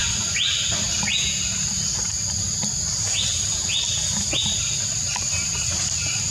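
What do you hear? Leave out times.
Outdoor natural ambience: a steady high insect drone with runs of quick, evenly repeated chirps from birds or insects.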